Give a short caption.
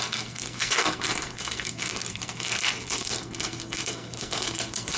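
A foil trading-card pack being torn open and its wrapper crinkled by hand.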